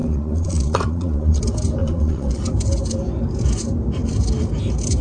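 Small clicks and scraping as a butane gas canister is worked onto the valve of a portable camping stove, metal and plastic parts knocking against each other, over a low steady rumble.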